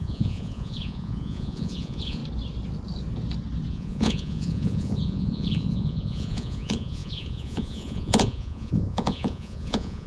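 Small birds chirping again and again, over scattered sharp metallic clicks and knocks from pliers and a hose clamp being worked on a planter's fertilizer tube fitting. A low steady rumble runs underneath.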